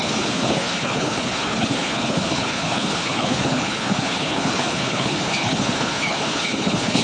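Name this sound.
freight train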